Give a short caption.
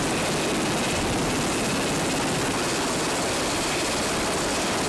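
UH-60 Black Hawk helicopter running on the ground: a loud, steady rush of turbine and rotor noise.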